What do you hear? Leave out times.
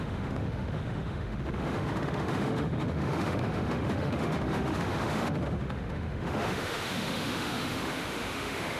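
Skydiving freefall wind rushing across the camera's microphone, loud and steady.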